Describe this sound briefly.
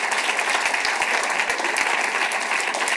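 Audience applauding, a dense clapping at a steady level.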